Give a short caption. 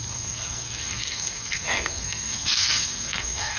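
Steady high-pitched insect drone, with occasional crunching footsteps on gravel and faint bird calls, likely chickens.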